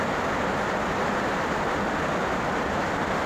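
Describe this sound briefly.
Heavy rain falling steadily on a road: an even, unbroken hiss.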